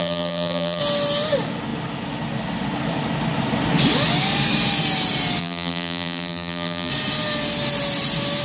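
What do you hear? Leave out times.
Belt file sander grinding down the heads of steel spoke nipples in a motorcycle wire-spoke rim, a steady hiss over a motor whine that slowly drops in pitch as it bears on the metal.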